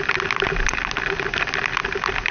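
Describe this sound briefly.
Raindrops hitting a helmet-mounted camera's housing: dense, irregular ticks and taps, with a faint steady hum underneath.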